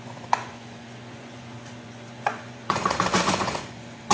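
Wooden spoon knocking and scraping against a metal baking tray while sauce is spread over diced potatoes. There is a single knock about half a second in and another just past the middle, then a quick run of scraping taps about three seconds in and a sharp knock near the end.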